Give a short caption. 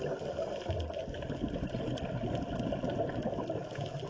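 Scuba regulator breathing heard through an underwater camera housing: surges of rumbling exhaust bubbles.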